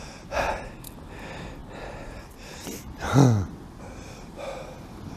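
A man's breathing: a short breathy exhale near the start and a brief voiced grunt about three seconds in, over a faint steady background hiss.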